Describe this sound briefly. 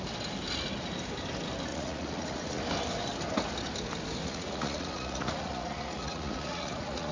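Passenger train coaches rolling past on the adjacent track: a steady rumble of wheels on rail with a few sharp clicks from the wheels over the rail joints.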